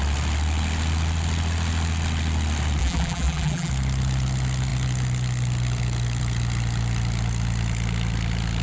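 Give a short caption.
Twin Rolls-Royce Merlin V12 piston engines of a de Havilland DH.98 Mosquito running at low power with propellers turning, a steady low engine note.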